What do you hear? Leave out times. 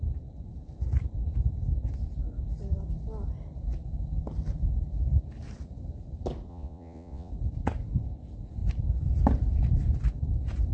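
Low rumble of wind on the microphone, with scattered sharp knocks and steps on grass.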